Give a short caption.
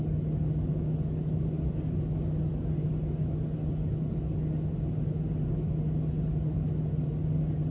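Boeing 737-800 cabin during taxi: its CFM56-7B turbofan engines run at low thrust, heard through the fuselage as a steady low drone with a constant hum.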